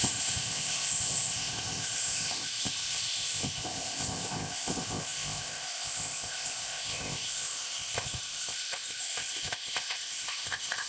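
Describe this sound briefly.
Makita 18 V cordless drill spinning a wire cup brush against the steel suspension arm, scrubbing off surface rust: a steady motor whine over uneven scraping of wire on metal.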